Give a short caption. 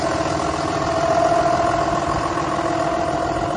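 2005 John Deere 6620 tractor's six-cylinder diesel engine idling steadily.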